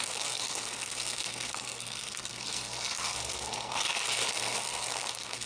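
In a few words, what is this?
slime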